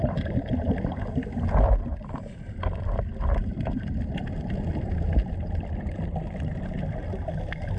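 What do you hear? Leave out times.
Muffled underwater rumble and gurgling of moving water, heard through a submerged camera.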